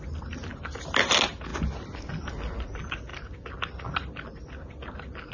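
Small dog licking whipped cream out of a paper cup: quick wet lapping and smacking clicks several times a second, with a louder double smack just over a second in.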